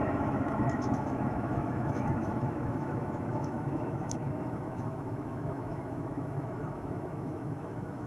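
Distant military helicopter flying over, a low rumble of engine and rotors that slowly fades as it moves away.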